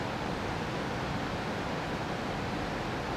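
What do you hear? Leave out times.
Steady, even hiss with a low rumble underneath: background noise of a room, with no engine or voice in it.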